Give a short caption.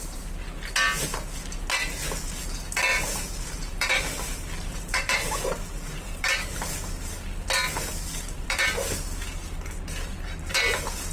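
Baked granola tossed with two wooden spatulas in a stainless steel bowl.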